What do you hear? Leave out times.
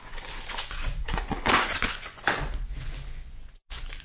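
Foil wrappers of trading card packs torn open and crinkled in the hands, a continuous run of irregular crackles and rustles, with the cards shuffled out of them.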